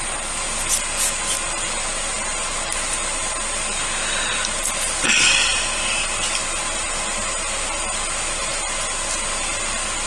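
Steady low hiss of background noise, with a few faint taps and one sharper click about five seconds in, as a plastic squeeze bottle of UV resin is picked up and handled over a silicone mold.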